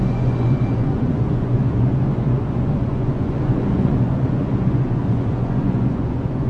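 Steady low rumble of subway trains running in the tunnels of an underground station.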